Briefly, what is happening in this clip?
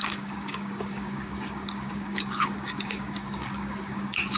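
Deep-fried, flour-battered crab being bitten and chewed close to the microphone: many short, crisp crunches of the fried coating and shell.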